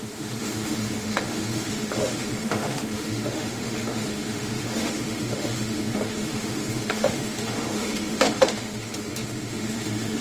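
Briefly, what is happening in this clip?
Chicken wings sizzling in a bubbling honey and chicken-stock sauce in a granite-coated frying pan.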